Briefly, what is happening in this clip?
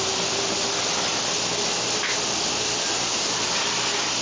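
Steady hiss of room and recording noise.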